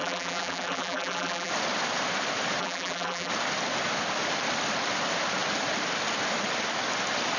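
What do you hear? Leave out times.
Mountain creek running over rocks: a steady, unbroken rush of water.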